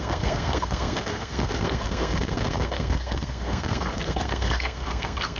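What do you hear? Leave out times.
Close-miked eating: chewing and crunching with frequent sharp crackles and mouth clicks, as mouthfuls of rice, raw cucumber and fried salted fish are eaten. A low steady hum lies underneath.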